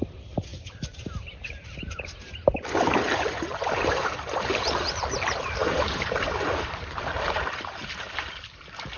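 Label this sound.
wading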